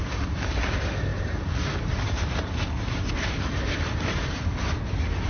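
Paper towel rustling and rubbing in quick scratchy strokes as a small oily brass safe-lock wheel is wiped clean by hand.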